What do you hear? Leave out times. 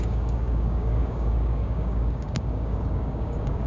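Steady low road and wind rumble inside the cabin of a Volkswagen Amarok pickup moving along the highway.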